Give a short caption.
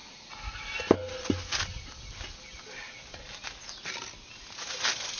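Large glazed pot being rocked and walked across a concrete pad onto wooden blocks: scattered scrapes and knocks.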